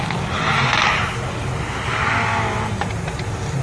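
Distant rally car engine revving across the circuit, its pitch rising and falling. Two sharp knocks sound at the start and about a second in.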